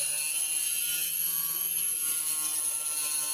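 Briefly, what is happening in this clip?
Black+Decker RT18KA rotary tool running at high speed with a small abrasive bit pressed against a tin can: a high whine whose pitch sags and recovers under the load, over a grinding rasp.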